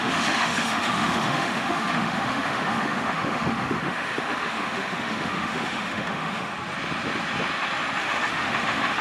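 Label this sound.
bulldozer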